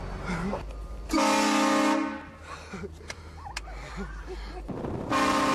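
HornBlasters Shocker XL air train horn blown in two short blasts, each under a second, about four seconds apart, sounding several tones at once.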